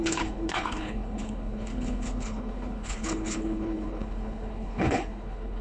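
Metal tongs clicking and tapping against a foil-lined tray of ribs on an oven rack, with the foil crinkling; a louder clatter about five seconds in.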